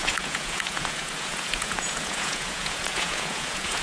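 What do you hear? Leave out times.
Rain falling.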